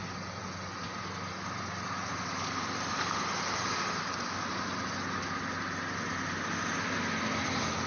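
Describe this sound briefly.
Steady urban street background noise with a low, even hum.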